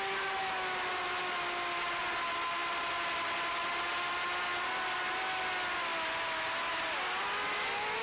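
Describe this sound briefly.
FPV racing quadcopter's brushless motors and propellers whining, heard from the drone itself, with an airy hiss underneath.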